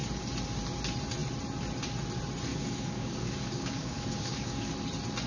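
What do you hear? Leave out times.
Meatballs sizzling as they fry in hot olive oil in a skillet, a steady hiss with many small pops of spattering oil and a faint steady hum underneath.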